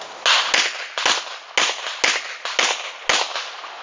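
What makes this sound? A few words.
pistol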